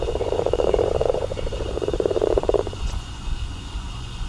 Malton, UK - frogs and toads ...
common frogs and common toads in a garden pond ... xlr sass on tripod to zoom h5 ... unattended time edited extended recording ... bird calls between 17:00 and 22:00 include ... tawny owl ... possible overflying moorhen ... plus the addition of a water pump ... half the pond is now covered with frog spawn ... the goldfish are in for a time of plenty ...